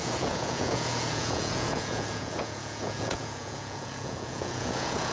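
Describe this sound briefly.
Four-wheeler (ATV) engines running along a trail, the engine pitch rising and falling repeatedly as the throttle opens and closes.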